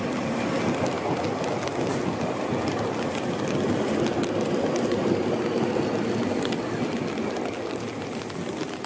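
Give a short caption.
Tobu Tojo Line electric commuter trains running over wet track.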